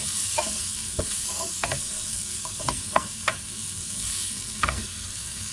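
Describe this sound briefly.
Mixed vegetables sizzling in a frying pan while a wooden spatula stirs them, with scrapes and knocks against the pan.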